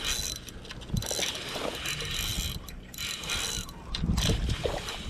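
Spinning reel being cranked steadily, its gears whirring as the line is retrieved, with a louder low rush near the end.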